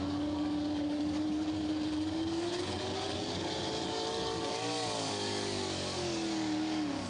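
Pro Stock 4x4 pulling truck's engine running hard under load as it drags the weight sled. The pitch climbs steadily, wavers briefly about five seconds in, then falls near the end.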